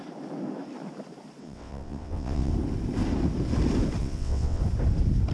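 Wind buffeting the microphone of a camera worn by a skier, over the hiss of skis sliding on packed snow. The low wind rumble grows much louder about one and a half seconds in and stays up.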